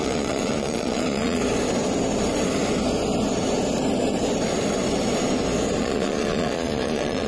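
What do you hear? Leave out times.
Handheld gas torch burning with a steady, continuous hiss as its flame sears the skin of sea bream fillets.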